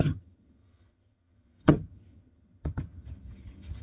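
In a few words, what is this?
drill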